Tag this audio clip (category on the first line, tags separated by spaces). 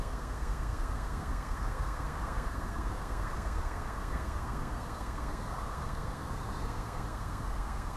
Soundscapes > Nature
alice-holt-forest phenological-recording nature field-recording raspberry-pi meadow natural-soundscape soundscape